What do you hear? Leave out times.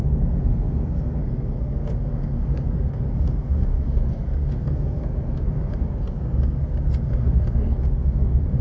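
Inside a car moving at low speed.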